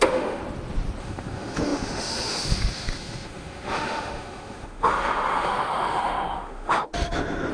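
A man's breathing as he draws on a cigarette and blows out the smoke, with a stronger exhale about five seconds in.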